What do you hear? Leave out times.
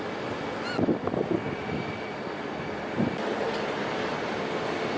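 Steady mechanical rumble and hiss of container-terminal machinery and vehicles.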